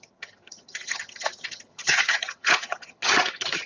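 Foil wrapper of a 2011-12 Upper Deck SPx hockey card pack crinkling in the hands as it is torn open, in a run of short crackly bursts.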